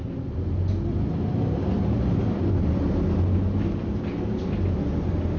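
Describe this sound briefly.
A Scania OmniCity double-decker bus's five-cylinder diesel engine, heard from inside the lower deck. It idles steadily.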